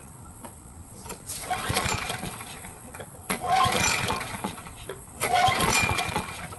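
Recoil starter of a Craftsman push mower's Briggs & Stratton engine pulled four times, about two seconds apart, each pull a brief whirring crank of the engine that never fires. The engine will not start after only three presses of the primer bulb.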